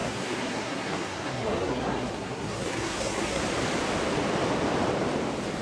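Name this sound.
waves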